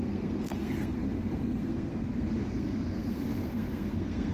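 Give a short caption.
EU07 electric locomotive pulling away with a passenger train.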